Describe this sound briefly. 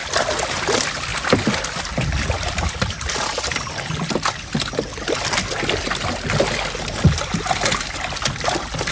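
Crowd of large fish thrashing in shallow water trapped inside a net, with constant splashing and sloshing and many short sharp splashes throughout.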